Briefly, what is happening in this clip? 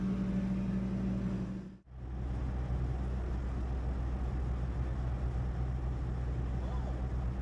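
Steady in-flight cabin noise of a Fokker 100 airliner: its rear-mounted Rolls-Royce Tay turbofans and the airflow make a loud, even drone with a steady low hum.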